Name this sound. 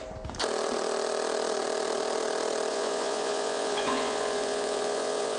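impact wrench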